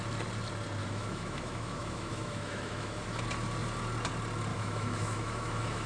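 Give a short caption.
Jeep Cherokee XJ's engine running low and steady at crawling speed as the Jeep creeps over bare rock.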